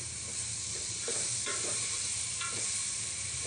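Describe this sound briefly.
Tomatoes, green chillies and masala sizzling in hot oil in a metal pot while a steel ladle stirs and scrapes through them, with frequent clicks.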